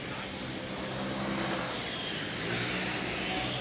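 Road traffic on a busy city street: a steady rush of passing vehicles with an engine hum that rises and falls slightly.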